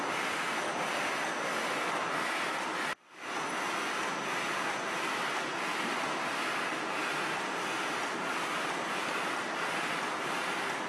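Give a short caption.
Paperboard edge protector production line running: a steady, dense mechanical clatter and whir of the paper-fed forming machinery.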